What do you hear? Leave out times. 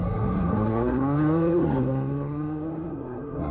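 Audi SQ7's twin-turbo 4.0 V8 through a resonator-deleted exhaust (CTS Turbo resonator deletes, factory downpipes and cat-back).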